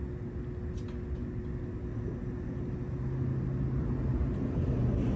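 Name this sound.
rumble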